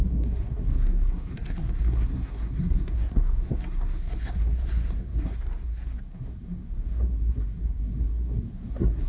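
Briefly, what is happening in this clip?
Wind buffeting the microphone, heard as a steady low rumble, with scattered light clicks.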